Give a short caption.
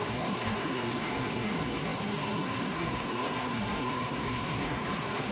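Gas furnace running with its burners lit.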